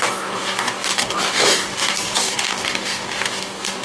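Cardboard-and-plastic phone case packaging being opened and handled by hand: irregular scraping, crinkling and small clicks as the box flaps and contents are worked free.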